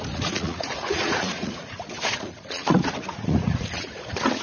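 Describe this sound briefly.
Water splashing and sloshing with irregular knocks as a bobo fish trap is hauled up from the sea by rope, with wind buffeting the microphone.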